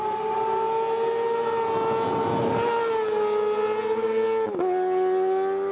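A 2008 Yamaha R6's inline-four engine through a Leo Vince full exhaust (stainless steel headers, titanium slip-on), running at high revs under hard acceleration. Its pitch climbs slowly, drops sharply about four and a half seconds in on an upshift, then climbs again.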